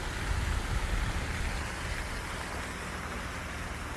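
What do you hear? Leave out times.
Open-air street ambience: a steady hiss of splashing fountain water and background traffic.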